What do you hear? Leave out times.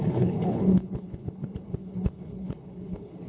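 TigerShark robotic pool cleaner heard underwater: its motor hums steadily.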